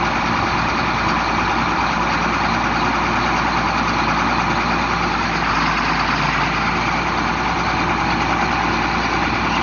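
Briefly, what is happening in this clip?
John Deere 4960 tractor's six-cylinder diesel engine running steadily, heard close up at the rear of the tractor.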